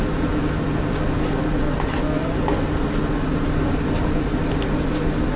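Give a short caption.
Computer mouse and keyboard clicks, a few short sharp clicks at irregular intervals, over a steady low hum.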